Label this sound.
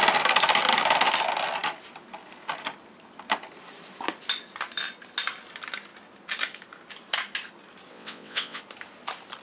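spinning top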